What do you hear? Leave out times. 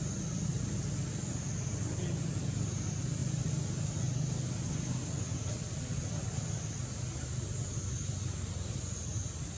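Steady outdoor background noise: a continuous low rumble, with a high steady buzz above it that slowly swells and fades.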